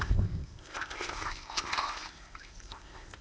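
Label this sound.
fish splashing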